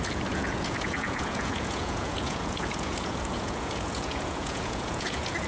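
Ducks on the pond quacking: a quick run of short quacks about half a second in, over a steady background hiss.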